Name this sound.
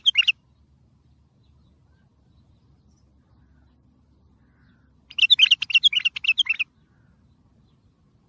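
bulbul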